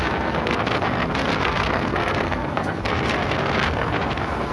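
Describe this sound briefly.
Heavy wind buffeting a phone microphone held out of a fast-moving express train coach, over the steady running rumble of the train on the track.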